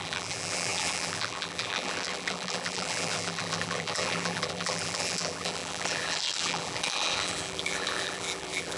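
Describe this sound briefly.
Hand tools clinking and scraping against metal parts under a tractor.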